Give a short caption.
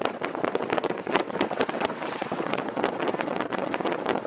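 Wind rushing in through an open car window and buffeting the microphone in rapid gusts, over the steady noise of the moving car.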